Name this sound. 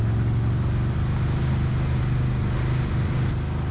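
UTV engine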